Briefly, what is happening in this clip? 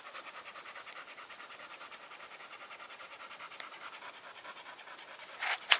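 Bull terrier panting rapidly, a fast run of breath strokes throughout.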